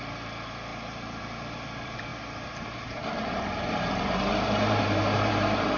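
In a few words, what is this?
lawn mower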